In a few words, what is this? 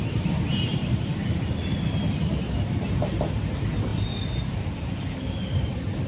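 bird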